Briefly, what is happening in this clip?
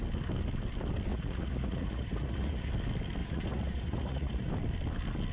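Wind rushing over the microphone of a bike-mounted camera riding at about 30 km/h: a steady, deep rumble of noise.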